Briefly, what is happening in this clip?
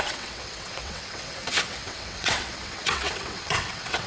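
Shovel digging into wet, stony soil.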